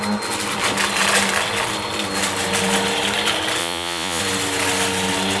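Bagless upright vacuum running on a shag rug, its motor humming with tones that shift up and down in pitch as it is pushed back and forth. Bottle caps and other crunchy debris crackle and rattle continuously as they are sucked up into the canister.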